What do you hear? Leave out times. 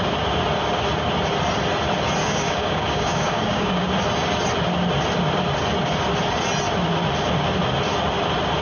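Steady background hiss, with only faint, indistinct low murmurs and small sounds in it.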